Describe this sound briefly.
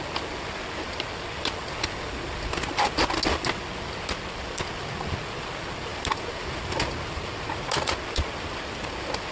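Laser-cut wooden jigsaw puzzle pieces clicking and tapping against each other and the table as they are handled and fitted. The clicks are light and irregular, a few coming in quick clusters.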